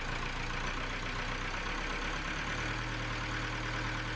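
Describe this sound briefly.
Inboard marine engine of a small yacht idling steadily, its low note shifting slightly a few times.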